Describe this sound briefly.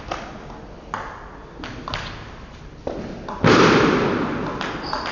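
Table tennis ball clicking sharply off paddles and the table.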